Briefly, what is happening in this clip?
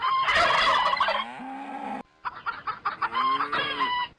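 Farm-animal calls, mainly chickens clucking, with a repeated series of low calls that rise and fall in pitch.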